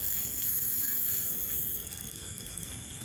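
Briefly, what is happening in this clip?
Crickets and other night insects chirping steadily in several high-pitched tones.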